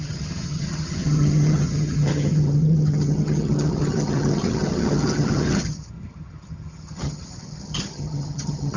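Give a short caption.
Onboard machinery of a standing tram running loudly with a steady low hum.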